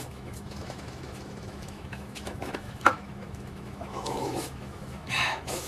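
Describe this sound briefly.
A person eating.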